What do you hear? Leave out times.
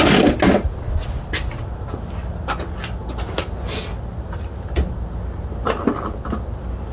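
Light handling noises: scattered clicks and knocks.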